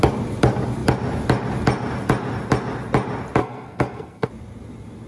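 A mallet strikes the end of a steel socket extension about twelve times at an even pace, roughly two and a half blows a second, then stops near the end. Each blow drives a 7/8-inch socket that presses a PTFE epoxy bearing into a ball joint housing.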